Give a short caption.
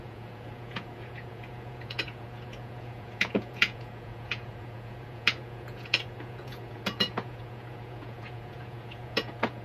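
Spoons and forks clinking and scraping on plates as two people eat, in short irregular clicks, over a steady low hum.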